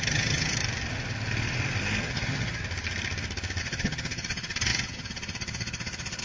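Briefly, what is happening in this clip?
ATV engine running at low revs while riding slowly, a steady low hum with irregular bursts of hissing noise and a few short knocks over it.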